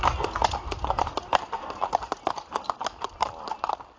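Shod hooves of walking Old Kladruber horses clip-clopping on pavement in an uneven rhythm of several strikes a second, growing fainter toward the end.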